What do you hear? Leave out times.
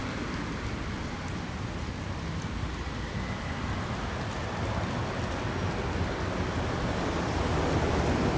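Siemens Avanto tram-train passing on grass-covered track: its rolling noise swells to a peak and fades again.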